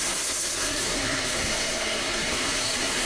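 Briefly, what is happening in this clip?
Gray Shark upright vacuum running with its brushroll on over carpet, giving a steady motor whine. It picks up a scattered glitter mix.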